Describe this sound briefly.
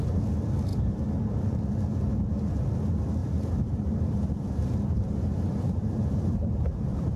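A car driving on a wet road, heard from inside the cabin: a steady, loud low rumble of tyres and engine.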